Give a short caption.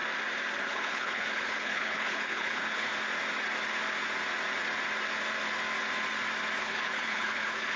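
CNC roll-turning lathe cutting a large metal roll: a steady machine hum with constant tones under a noisy hiss, unchanging in level.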